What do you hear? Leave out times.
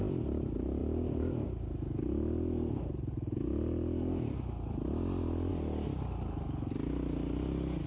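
Yamaha Raptor 700 quad's single-cylinder four-stroke engine running at low speed, the throttle opening and closing so the engine note rises and falls, with scattered knocks and clatter.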